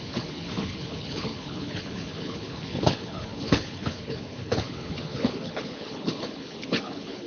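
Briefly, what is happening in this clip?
Express passenger train running, heard from on board.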